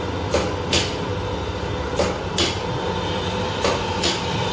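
832C2 automatic steel-rule bending machine working: sharp mechanical clacks in pairs a little under half a second apart, repeating about every second and a half, three pairs in all, over a steady machine hum.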